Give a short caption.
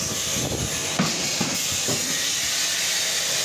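A two-cavity semi-automatic PET bottle blow-moulding machine running, with a steady hiss of air and several sharp clacks from the mould station.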